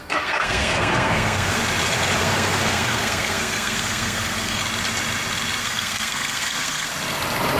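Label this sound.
car engine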